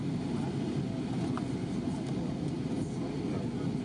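Steady cabin noise inside an Airbus A320 on approach: an even low rumble of engines and airflow heard through the fuselage.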